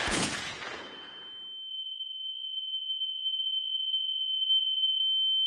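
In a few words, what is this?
gunshot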